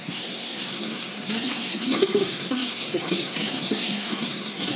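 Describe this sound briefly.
Kitchen sink tap running.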